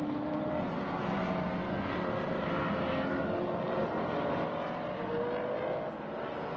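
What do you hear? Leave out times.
A pack of historic racing muscle cars and touring cars at full throttle, several engines overlapping. Their pitch keeps climbing and dropping with gear changes and as the cars pass.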